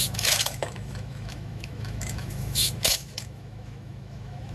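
Soldiers' rifle drill by the firing party: a few short clacks and rattles as the rifles are handled in unison, near the start and again about three seconds in, over a steady low hum.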